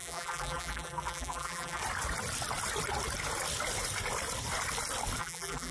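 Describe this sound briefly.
Water gurgling and churning around the GoBoat's 12V electric trolling motor propeller. The gurgle is the sign of the motor sitting too shallow, which lowering it deeper into the water cures.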